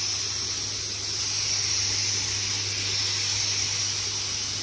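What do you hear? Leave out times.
Compressed-air gravity-feed spray gun spraying 2K paint onto car panels: a loud, steady hiss of air atomising the paint in two long passes.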